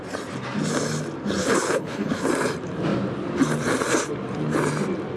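A person slurping thick ramen noodles off chopsticks: about five short slurps in a row.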